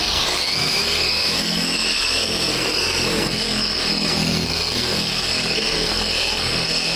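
Electric dual-action polisher switched on, spinning up within about half a second and then running at low speed with a steady high whine as its pad spreads polish across the car's paint.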